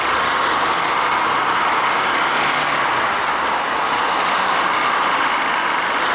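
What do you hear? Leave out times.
A Honda CBF125's 125cc single-cylinder engine is running on the move.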